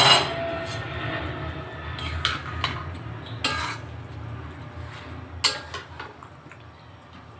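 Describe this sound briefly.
Water poured from a mug into a pan of meat-and-potato curry.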